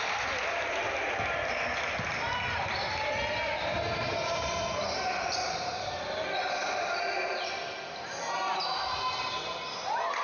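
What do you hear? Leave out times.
Basketball being dribbled and sneakers squeaking in short sharp squeals on a hardwood gym floor, with indistinct voices echoing around a large hall.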